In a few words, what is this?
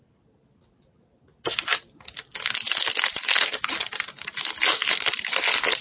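card pack wrapper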